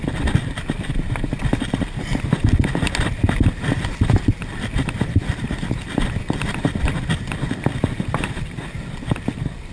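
Mountain bike riding fast down a dirt trail: the frame and chain rattle steadily over the rough ground, with a run of hard knocks a little before the middle.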